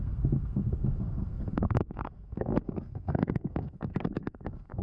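Low rumble of wind on the microphone, giving way about two seconds in to a run of irregular sharp crackles and knocks.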